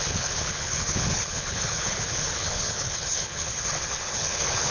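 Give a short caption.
Oxy-fuel cutting torch hissing steadily as its oxygen jet cuts through 20 mm steel plate.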